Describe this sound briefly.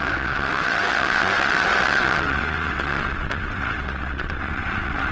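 Open-wheel dirt-track race car's engine heard from a camera in the cockpit, running with a low steady rumble as the car rolls slowly among the other cars.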